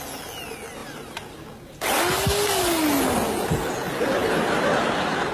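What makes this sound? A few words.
power tool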